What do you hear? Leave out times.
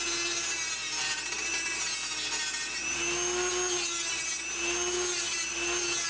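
Handheld rotary tool spinning a small abrasive cut-off disc, grinding through the rivets of a sheet-metal case. Its high whine dips in pitch again and again as the disc is pressed into the metal and recovers between cuts, over a gritty grinding rasp.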